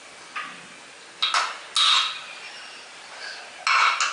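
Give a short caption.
Small metal clicks and taps of a hex wrench working the head-box screws out of a Prodigy quilter's metal housing.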